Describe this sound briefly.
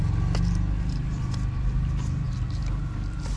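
A mother cat purring close to the microphone as she grooms her kittens: a steady low rumble, with scattered small clicks of licking and movement over it.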